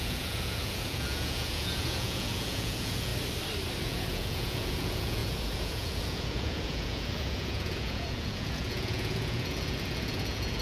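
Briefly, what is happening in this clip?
Steady outdoor background noise with a heavy low rumble throughout and no distinct single event.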